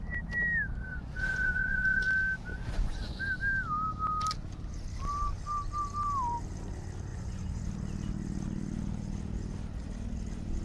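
A person whistling slow held notes that step down in pitch over about seven seconds, ending with a short downward slide.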